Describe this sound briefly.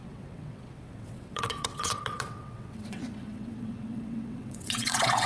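A few clinks of walnut pieces dropped into a glass blender jug.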